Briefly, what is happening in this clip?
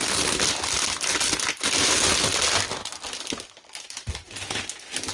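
Plastic crinkling and rustling as hands handle a shrink-wrapped stack of diamond-painting drill bags.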